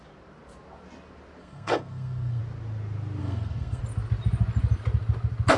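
A small motorbike engine starts up about a second in and runs with a fast, even pulsing beat that grows louder. Two sharp knocks cut through it, the louder one near the end.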